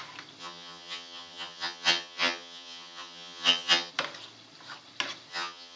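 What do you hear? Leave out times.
A utensil stirring and mashing a thick paste of khoya and cooked cornflour to work out the lumps.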